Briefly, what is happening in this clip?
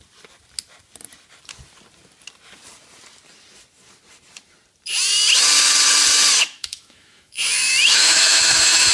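Cordless drill spinning a tractor cylinder-head valve against its seat, lapping it in with fine grinding compound.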